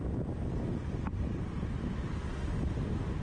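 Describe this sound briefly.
Riding a Honda scooter through street traffic: a steady low rumble of wind on the microphone mixed with the scooter's engine running and other motorbikes nearby.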